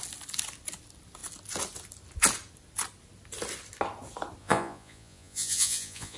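Glossy slime being stretched and folded by hand, with irregular sticky crackles and pops and a few short squelches.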